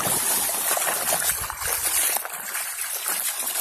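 Steady splashing and trickling of water in a bucket as a toy truck is scrubbed by hand under a pouring stream of water.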